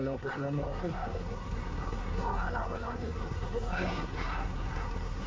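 Several people talking over the steady low rumble of an idling vehicle engine.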